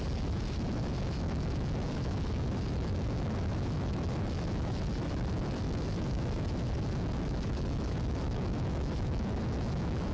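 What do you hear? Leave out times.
Outboard-powered boats running fast across open water: a steady engine drone under the rush of water along the hull and wind noise on the microphone.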